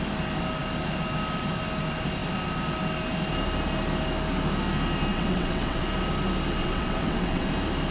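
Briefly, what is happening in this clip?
Steady jet aircraft engine noise on an airport ramp: a high whine with a few steady tones over a low rumble.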